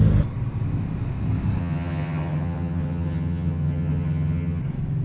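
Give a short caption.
A steady low hum runs throughout.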